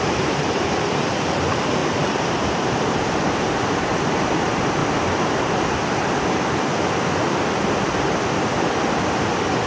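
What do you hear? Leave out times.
Steady rush of creek water pouring over small rock cascades and a low waterfall into a shallow pool, an even, unchanging noise.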